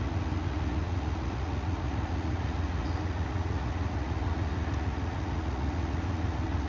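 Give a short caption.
Diesel railcar idling while standing at the platform.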